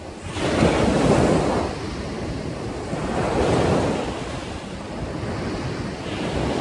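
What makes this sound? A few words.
waves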